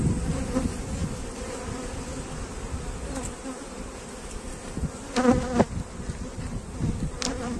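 Steady buzzing of a large, open honeybee colony, a dense hum of many bees, growing louder for a moment about five and a half seconds in and again near the end as bees pass close.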